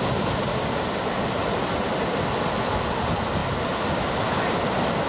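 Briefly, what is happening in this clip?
Steady rush of ocean surf breaking on a beach, with some wind.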